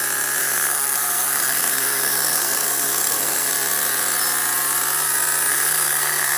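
Hot Bodies Tornado's small glow-plug nitro engine running at a steady idle on 14-year-old fuel, a loud, even buzz that holds one pitch.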